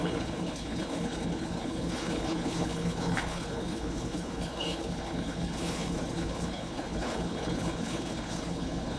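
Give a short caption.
Steady low hum of a room air conditioner.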